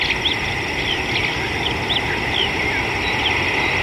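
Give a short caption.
Short, high animal calls.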